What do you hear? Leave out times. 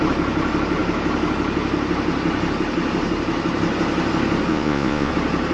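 Pickup truck engine running at low speed while towing a car trailer loaded with a Ford Bronco, a steady hum.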